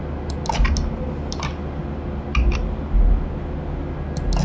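Computer mouse and keyboard clicks: four small clusters of short, sharp clicks, mostly in pairs, spread over a few seconds. There is a dull low bump about three seconds in.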